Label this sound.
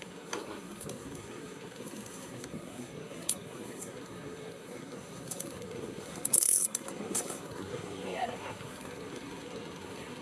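handcuffs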